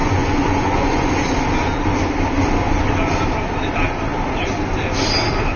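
Interior running noise of an MTR M-Train (Metro-Cammell electric multiple unit) travelling through a tunnel: a steady rumble of wheels on rail with a low hum, and a couple of brief clicks near the end.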